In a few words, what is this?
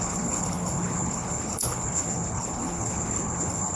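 insects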